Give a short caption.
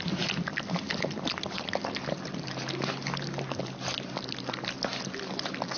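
Five-week-old golden retriever puppies lapping and slurping porridge from steel bowls: a faint, constant patter of small wet clicks.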